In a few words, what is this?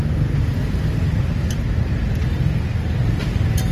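cooking utensils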